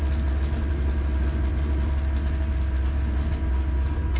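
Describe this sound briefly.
Drag-race car engines running loudly, with a low steady drone between two spells of hard revving.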